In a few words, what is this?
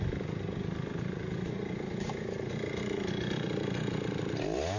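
chainsaw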